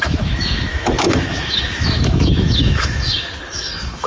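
An aluminium-framed glass door being opened: two sharp clicks of the lever handle and latch about a second apart, with faint birds chirping in the background.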